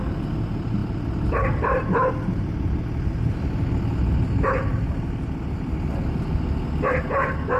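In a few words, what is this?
dog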